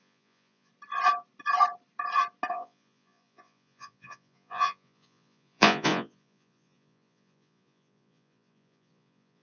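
A metal utensil scraping and knocking against a skillet, each stroke leaving a short metallic ring: four strokes about half a second apart, then a few lighter taps. This is the last of the sauce being scraped out. About five and a half seconds in, the pan is set down on the stovetop with a louder, deeper double clank, the loudest sound here.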